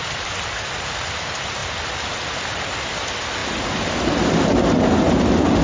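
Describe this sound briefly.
Heavy rain falling steadily in a thunderstorm, with two rolls of thunder.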